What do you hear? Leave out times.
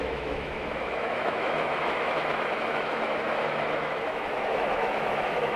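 Small rail trolley's wheels rolling along steel rails, a steady noise with a few sharp clicks.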